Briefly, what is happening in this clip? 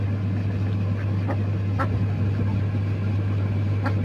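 A steady low hum, like a motor running, with scattered small taps and clicks as ducks and chickens peck at food in trays and bowls.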